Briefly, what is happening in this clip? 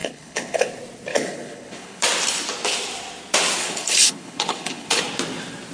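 A string of sharp knocks and taps with two longer scraping sounds.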